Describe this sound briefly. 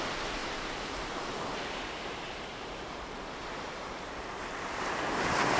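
Heavy ocean surf: big waves breaking and churning into whitewater.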